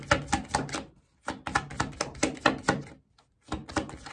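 A tarot deck being shuffled by hand: a quick run of card clicks and flicks, several a second, that pauses briefly twice.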